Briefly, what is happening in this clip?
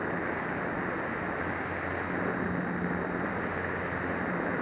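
An RC plane's motor and propeller droning steadily in flight, heard through a small onboard camera's microphone, mixed with rushing air. The drone's pitch and strength shift slightly a few times.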